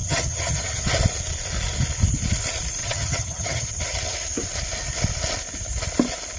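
Clear plastic bag crinkling now and then as hands turn it over and open it, over a steady high hiss and an uneven low rumble.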